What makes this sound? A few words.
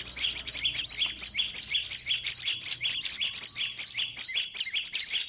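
songbird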